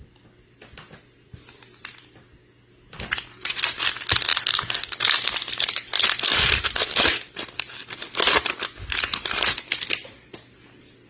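Plastic wrapper of a Select Draft Picks football card pack being torn open and crinkled by hand. A few faint ticks come first, then a dense run of crackling tearing from about two and a half seconds in until shortly before the end.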